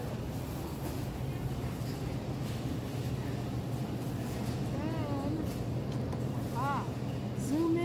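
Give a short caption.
Steady low hum of a supermarket's refrigerated produce cases under a constant background noise.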